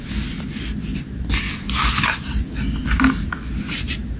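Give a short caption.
Handling of a torn cardboard pellet-pack card.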